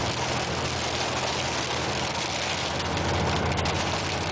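Hail and heavy rain pelting the vehicle's roof and windshield in a dense, steady clatter, heard from inside the cab, with the engine running underneath.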